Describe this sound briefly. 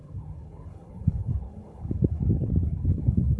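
Wind buffeting a phone's microphone outdoors.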